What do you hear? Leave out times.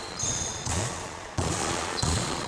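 Basketballs bouncing on a hardwood gym floor.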